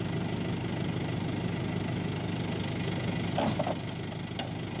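Lorry engine idling steadily, with a single sharp knock about three and a half seconds in and a fainter click a second later, from palm fruit bunches being loaded.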